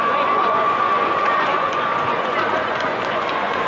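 Stadium ambience from the stands: crowd noise with an indistinct, echoing voice, likely the public-address announcer, and a thin steady high tone running underneath.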